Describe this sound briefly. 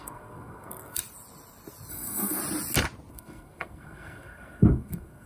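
Handling noise from a Nebula Apollo pocket projector turned over in the hands: two sharp clicks with a brief rubbing hiss between them.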